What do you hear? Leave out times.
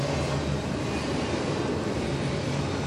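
Double-stack intermodal well cars rolling past, a steady rumble of steel wheels on rail with light clicking from the trucks.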